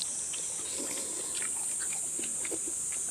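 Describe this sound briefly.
A steady high-pitched insect chorus, with scattered short clicks and clinks of spoons and chopsticks against stainless steel bowls as people eat.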